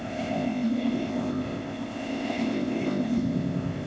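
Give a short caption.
A double-deck Regional-Express train arriving at the platform, led by its cab car.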